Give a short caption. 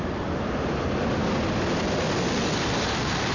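E5+E6 coupled Tōhoku Shinkansen train passing through the station at speed on the through track.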